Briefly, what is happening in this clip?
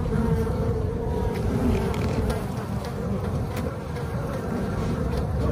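Honeybees buzzing in a steady hum as a crowded frame of comb is held up out of the hive.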